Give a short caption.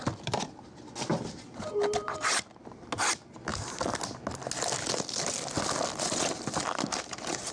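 Clear plastic shrink-wrap being torn and crinkled off a cardboard trading-card box, crackling irregularly, with a few sharp knocks as the box is handled.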